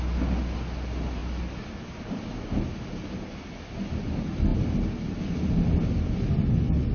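Thunder rumbling in rolling swells over a steady rain hiss, a storm sound bed. A deep low hum underneath stops about one and a half seconds in.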